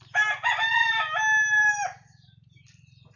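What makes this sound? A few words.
rooster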